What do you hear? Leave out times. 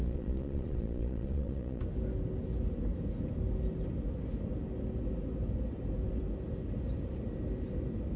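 Cabin noise inside an Airbus A320neo taxiing: a steady low rumble from the engines at taxi power and the rolling airframe.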